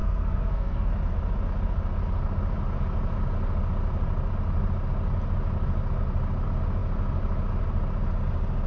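Volvo semi truck's diesel engine running at low speed, a steady low rumble heard from inside the cab as the truck creeps across a lot.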